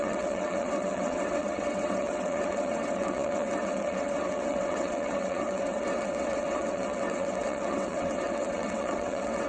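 Keenway My Home toy washing machine running a wash cycle with its drum turning: a loud, steady whirring with one held tone over it.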